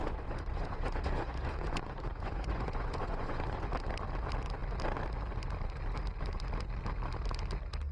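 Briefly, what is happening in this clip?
Bicycle rattling and clattering hard over cobblestones, a dense stream of knocks from the bike and its camera mount, with wind rumbling on the microphone.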